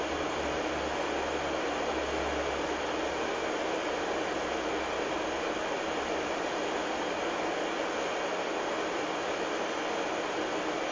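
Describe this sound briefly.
Steady, even hiss with no distinct events.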